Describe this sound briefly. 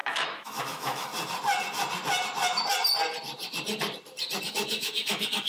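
Sandpaper rubbed by hand over a beech plywood panel: a few faint ticks.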